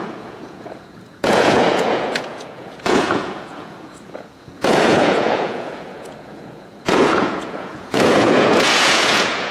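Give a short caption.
A Sunwing 'Packin Heat' 500-gram, 13-shot fireworks cake firing its shots in sequence.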